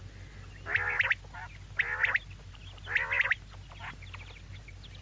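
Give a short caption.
Female common quail calling.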